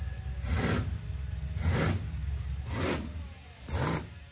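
Car engine rumbling at idle and revved in four short blips, about one a second, the last one rising in pitch.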